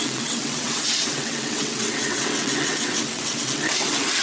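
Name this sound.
colored pencil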